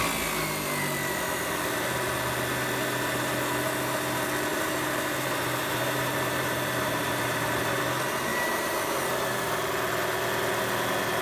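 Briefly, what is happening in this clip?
Chop saw's 14-inch (355 mm) abrasive cutoff wheel grinding through a round metal bar, a loud steady grinding.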